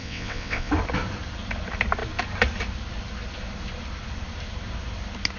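Computer keyboard keystrokes: a short run of taps from about half a second to nearly three seconds in, then a single click near the end, over a low steady hum.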